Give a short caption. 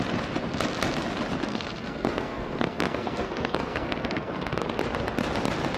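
Aerial fireworks display: many overlapping booms and crackles in a nearly continuous barrage, as the show heads into its finale.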